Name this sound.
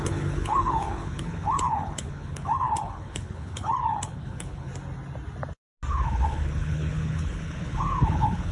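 zebra dove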